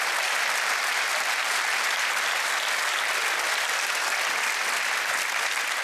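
Studio audience applauding steadily: many hands clapping at once, with no speech over it.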